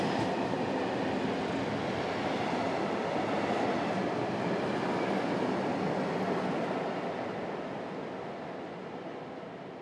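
Freight train passing through a station: the steady rolling noise of the wagons on the rails, fading gradually from about two-thirds of the way through as the train moves away.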